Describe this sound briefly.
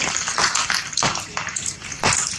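Rain dripping from wet foliage.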